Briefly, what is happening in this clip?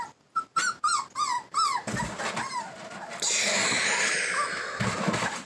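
Dog whining in a run of about eight short, high whimpers, each rising and falling in pitch.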